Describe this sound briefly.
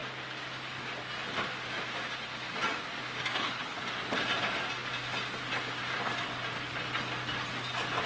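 Ballast regulator's diesel engine running with a steady low hum as the machine travels along the track.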